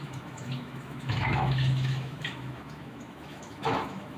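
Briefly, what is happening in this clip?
Water dripping and splashing during a dog's bath in a small room.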